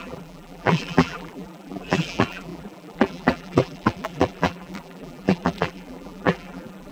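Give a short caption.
A speed bag being punched with gloved fists, the bag smacking against a wooden rebound platform.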